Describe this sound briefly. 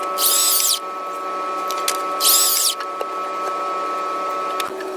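Woodworking power tools running in a series of short clips: a steady motor whine that switches abruptly between clips.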